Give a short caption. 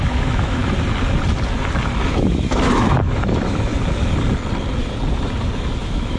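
Wind rushing over a GoPro action camera's microphone during a mountain bike ride, with scattered clicks and rattles from the bike over the rough trail.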